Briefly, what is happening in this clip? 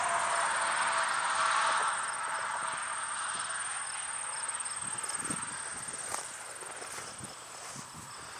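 Field insects trilling with a steady high-pitched tone and a faint pulsing chirp.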